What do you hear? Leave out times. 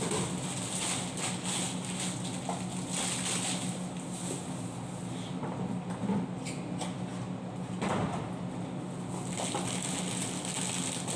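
Plastic snack packets crinkling and rustling as they are handled and stacked on shelves.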